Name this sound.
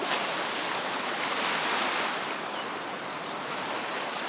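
waves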